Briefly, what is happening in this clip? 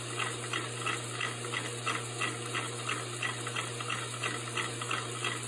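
Metal lathe running with a hand-ground form tool cutting an undercut groove in the turning workpiece.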